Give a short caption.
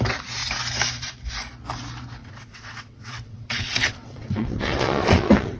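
Paper and cardstock being handled and slid about on a cutting mat: rustling, scraping and light taps.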